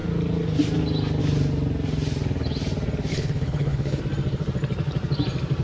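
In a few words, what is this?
engine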